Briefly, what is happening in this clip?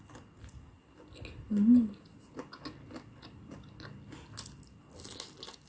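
Close-miked eating sounds: biting into and chewing a potato-coated corn dog.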